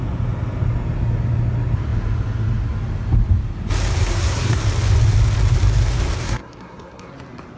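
Low road rumble inside a moving car's cabin. About four seconds in, the loud steady hiss of heavy rain on the car joins it. Both cut off suddenly near the end to a much quieter hall with light taps of footsteps.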